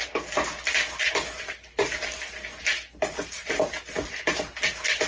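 A spoon stirring dry oats, sunflower seeds, chocolate chips and ground flaxseed in a plastic mixing bowl: quick, irregular scrapes and rustles, several a second.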